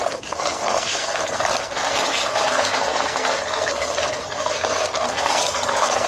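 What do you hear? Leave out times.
Plastic toy dump truck wheels rolling and rattling over sand and grit as the truck is towed along.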